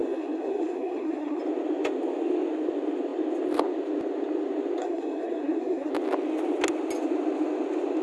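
Steady airliner cabin hum from the ventilation, with a few light clicks and taps about 1.5, 3.5 and 6.5 seconds in.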